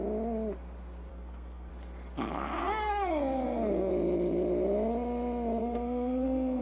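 Angry domestic cat yowling: a drawn-out low moan that ends about half a second in, then after a short pause a sudden sharp snarl that rises and falls into a long, wavering yowl.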